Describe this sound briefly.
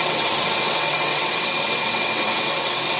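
Airbus A320's IAE V2500 turbofan engines at idle as the aircraft taxis in to the gate: a loud, steady whine with a high-pitched tone over a rushing hum.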